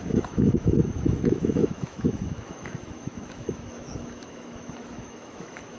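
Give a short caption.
Wind buffeting the microphone in low rumbling gusts.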